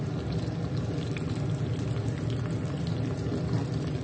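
Eggplant, garlic, shallot and tomato pieces frying in oil in a dimpled khanom krok pan, with small crackles over a steady low rush.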